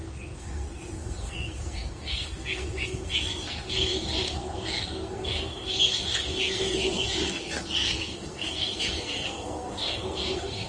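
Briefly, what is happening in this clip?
Several wild birds chirping and calling.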